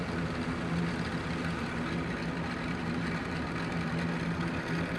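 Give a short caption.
Small DC motor of a 3D-printed model paddle boat, powered by a single AA battery, running steadily and spinning the two paddle wheels in the air with an even whir.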